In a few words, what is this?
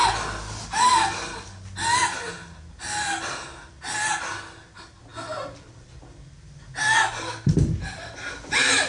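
gasping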